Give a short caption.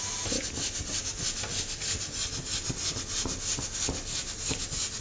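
Cooking oil poured into a hot kadai on a gas stove: a steady hiss.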